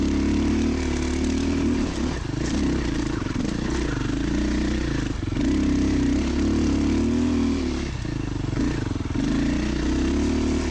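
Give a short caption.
Beta dirt bike engine running continuously, the throttle rising and falling as it rides, with a few knocks from the bike over rough ground.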